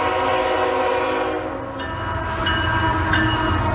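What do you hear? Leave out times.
Lead diesel locomotive CN 3115 sounding its multi-note air horn for a road grade crossing.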